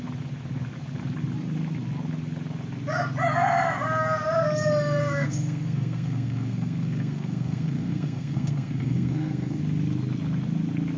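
A rooster crows once, about three seconds in, lasting a little over two seconds and ending on a held note, over a steady low hum.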